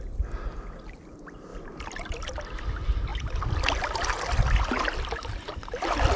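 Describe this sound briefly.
Wind gusting on the microphone, with water lapping at the bank and light handling of a baitcaster rod and reel.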